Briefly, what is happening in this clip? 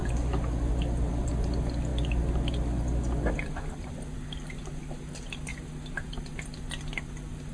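Steady hum from a small aquarium's running equipment, with a faint trickle of water and scattered small ticks.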